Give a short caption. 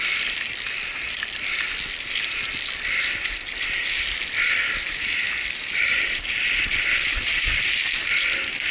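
Mountain bike tyres rolling through a thick layer of fallen leaves on a dirt trail, a continuous crunching and crackling, with a few louder knocks and rattles from the bike going over bumps.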